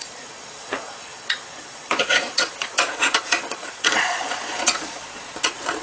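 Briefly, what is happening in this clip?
Scattered light metallic clicks and taps, coming in short clusters, as a brake hard line is shaped by hand and fitted at the master cylinder, the tubing and fittings knocking against the metal around them.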